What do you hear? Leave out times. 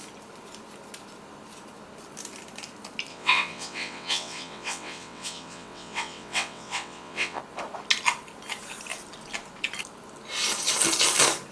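Close-miked eating of fried food.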